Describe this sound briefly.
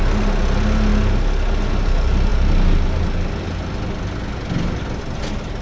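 Minibus engine running with road noise, heard from inside the cabin while driving.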